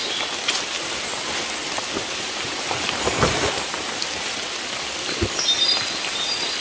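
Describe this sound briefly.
Light drizzle falling in forest.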